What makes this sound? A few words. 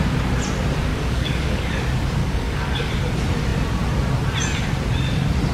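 animal calls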